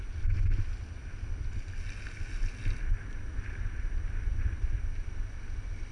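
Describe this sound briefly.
Wind buffeting a bike-mounted action camera's microphone while riding.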